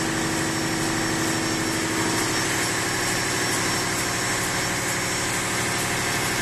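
Steady engine-room machinery noise: other diesel machinery running while the main engine stands open for inspection.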